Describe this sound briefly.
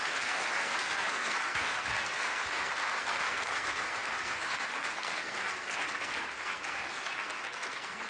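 Audience applauding.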